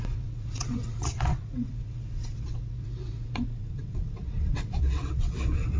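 A hand tool scraping old adhesive and broken glass off a phone's frame: small scratches and taps, one sharp knock about a second in, and denser scraping near the end.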